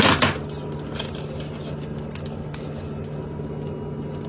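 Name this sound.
pepper tin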